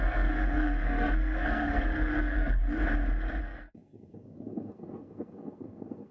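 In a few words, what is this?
race truck engine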